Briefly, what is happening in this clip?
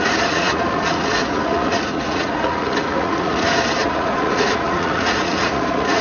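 Forge blower running to feed air to a coal fire: a steady whirring whose pitch wavers up and down.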